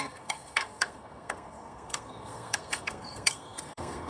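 Irregular light metal clicks and clinks, each with a short ring, of a ring spanner being worked on a brake caliper mounting bolt in a Jaguar E-type's independent rear suspension cage. The bolt is too tight to turn by hand.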